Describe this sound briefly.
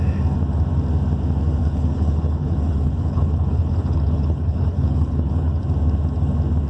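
Dually pickup truck's engine idling steadily, heard from inside the cab as an even low rumble.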